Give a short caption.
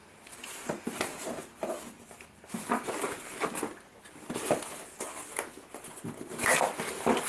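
Hands handling a cardboard box and its contents: flaps pulled open, a plastic bag crinkling, and paper booklets rustling. Irregular rustles and small knocks come in clusters with short quiet pauses between them.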